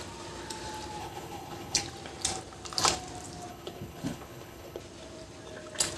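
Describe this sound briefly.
Wet mouth smacks and clicks of someone chewing chicken curry eaten by hand. A dozen or so sharp, irregular smacks come at uneven gaps.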